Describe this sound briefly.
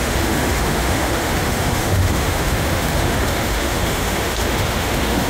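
Steady rain, with water trickling and splashing down a metal rain chain of flower-shaped cups hanging from the gutter.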